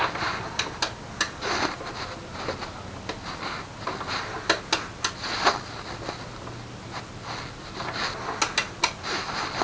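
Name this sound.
hand tools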